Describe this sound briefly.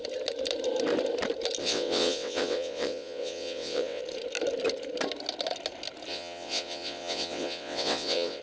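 Mountain bike rattling and crunching along a rough, rocky dirt trail, heard from the camera rider's own bike: a steady clatter of tyres, chain and frame.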